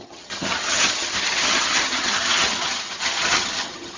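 A plastic shopping bag and paper wrapping rustling and crinkling as a wrapped item is drawn out of the bag. The rustle starts about half a second in and goes on steadily.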